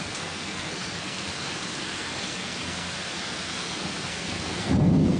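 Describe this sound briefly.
Heavy rain falling steadily.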